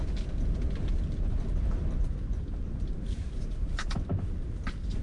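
A steady low rumble in an ice fishing shelter. About four seconds in there are a few sharp clicks and one thump as the tray of steak and gear on the floor are handled.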